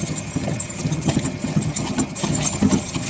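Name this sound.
vehicle engine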